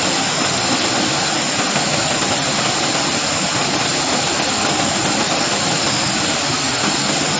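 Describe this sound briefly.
Steady forest ambience.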